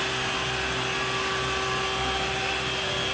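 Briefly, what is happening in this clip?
Isuzu water tanker truck running its pump and spraying water from a roof-mounted water cannon: a steady rushing hiss with a steady mechanical hum under it.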